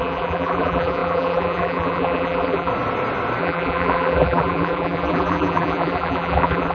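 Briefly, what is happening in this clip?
Seibu New 2000 series electric train running, heard from inside the car: steady wheel and rail noise with the even whine of its chopper-controlled traction motors.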